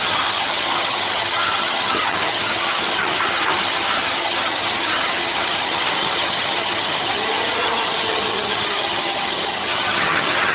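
Steady high-pitched hiss of a summer cicada chorus.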